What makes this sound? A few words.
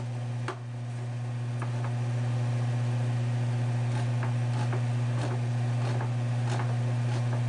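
hum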